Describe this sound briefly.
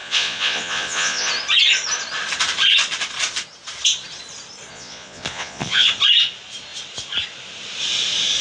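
Budgerigars calling.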